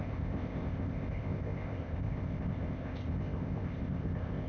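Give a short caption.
Steady running noise inside the motor car of a Class 319 electric multiple unit under way: the low rumble of wheels on rail and the traction equipment.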